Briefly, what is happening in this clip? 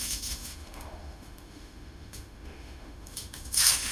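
Small kitchen knife tapping and scraping on a plastic chopping board while an onion is peeled and trimmed.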